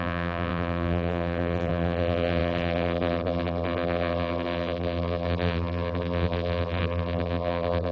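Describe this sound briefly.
Jet airliner engine noise, a steady dense rumble from aircraft on the runway.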